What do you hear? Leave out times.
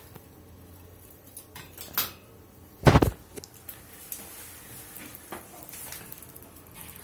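A few sharp knocks and clatters of a wire bird cage being handled.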